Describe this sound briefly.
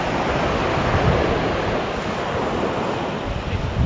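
Wind buffeting the microphone over a steady rush of sea surf.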